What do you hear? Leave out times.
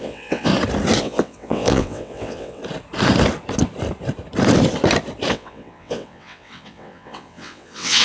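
A phone being handled and propped up: its microphone picks up rubbing and rustling.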